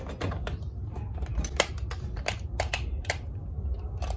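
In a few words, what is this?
plastic handling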